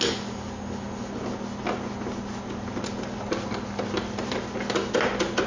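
Plastic lower front side panel of a BMW R1200GS being pushed into place by hand: scattered clicks and knocks of plastic on plastic as its clips seat, a quick cluster of them near the end, over a steady low hum.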